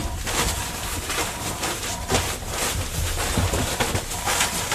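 Soft, irregular rustling of cotton bedding as a duvet insert and its cover are rolled up together on a bed.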